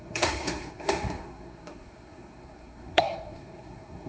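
Handling sounds of tools and parts on a workbench: a quick cluster of knocks and rustles in the first second or so, then one sharp click with a short ring about three seconds in.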